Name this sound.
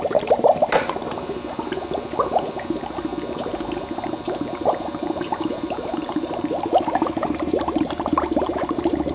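gas bubbling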